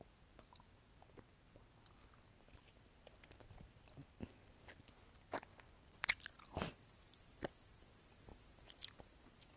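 Close-up mouth sounds of chewing a caramel-filled chocolate, picked up by an earphone microphone just below the mouth: soft wet smacks and scattered sharp clicks, the loudest a little past halfway.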